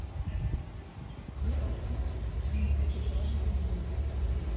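Outdoor field ambience: a low rumble that grows louder about one and a half seconds in, with a few faint high bird chirps.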